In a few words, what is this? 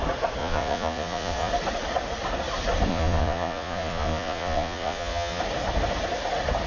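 steam train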